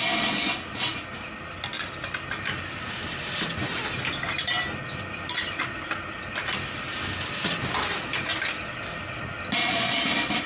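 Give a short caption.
Metal clinking and scraping from a hand-operated steel bending machine being worked. Many sharp clanks throughout.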